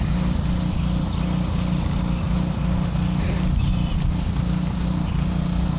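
A steady low engine drone, with a couple of short high chirps over it.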